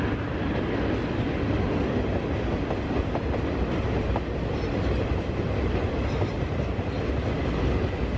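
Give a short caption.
Two B-class diesel-electric locomotives pass with a horn note and engine drone.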